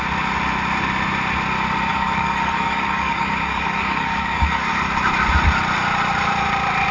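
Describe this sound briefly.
Go-kart engine running at speed, heard from the driver's seat, its pitch falling and rising with the throttle. A few short low thumps break in.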